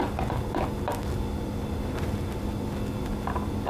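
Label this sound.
meter handling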